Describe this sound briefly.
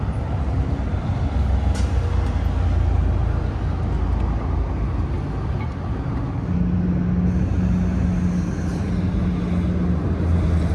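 Downtown street traffic, cars passing steadily.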